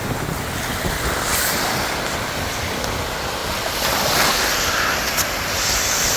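Small sea waves breaking and washing over a pebble shore, with wind rumbling on the microphone. The wash turns hissier about five seconds in.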